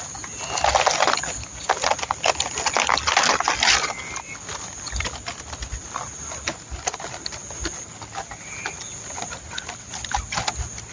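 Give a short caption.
A few short bursts of rustling.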